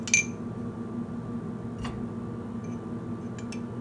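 A single sharp metallic clink of kitchen utensils about a third of a second in, followed by a few faint ticks, over a steady low hum.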